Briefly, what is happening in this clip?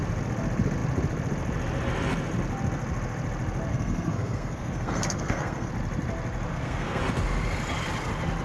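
Road traffic.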